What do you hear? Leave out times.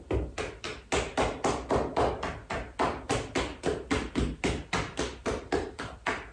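Fists tapping rhythmically on the outside of the leg in meridian self-massage.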